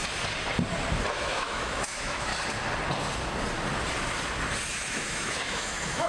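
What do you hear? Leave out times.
Ice hockey play in a rink: a steady hiss of skate blades scraping and carving the ice, with a few faint knocks of sticks and puck.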